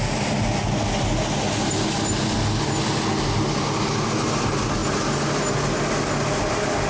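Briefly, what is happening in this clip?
Road traffic noise.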